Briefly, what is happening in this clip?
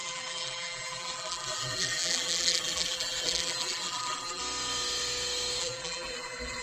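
Engine of a radio-controlled model helicopter running steadily with the rotor.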